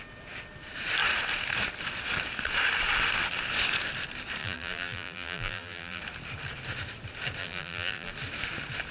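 Close-up rustling of grass blades and fur rubbing against a small action camera's housing, with scattered knocks, as a dog noses at it. The rustling starts about a second in.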